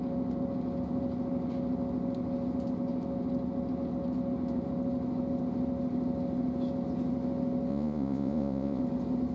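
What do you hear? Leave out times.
Class 158 diesel multiple unit running at a steady speed, heard from inside the carriage: a constant drone from the underfloor diesel engine, with a couple of held tones, over the rumble of the wheels on the rails.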